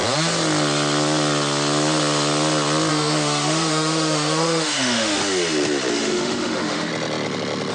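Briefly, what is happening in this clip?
Two-stroke gasoline chainsaw cutting into a standing tree trunk to fell it. The engine is revved up and down several times.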